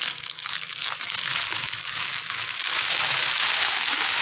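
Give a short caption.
Plastic bags being crumpled and crinkled continuously.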